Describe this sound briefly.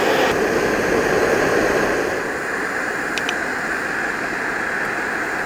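Small metal clicks and clinks while a butane canister is fitted to a hose-fed camping stove, with a few quick bird calls.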